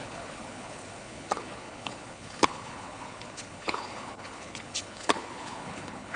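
Tennis ball struck by rackets and bouncing on an indoor court during a rally: a string of sharp pops, the loudest about two and a half and five seconds in, over the low hush of the arena.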